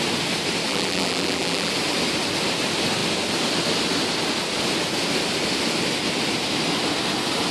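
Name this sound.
waterfall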